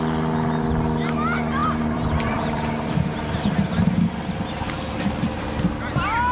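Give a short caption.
A propeller aircraft droning overhead, its engine note sliding slowly down in pitch as it passes. Children's calls come and go over it.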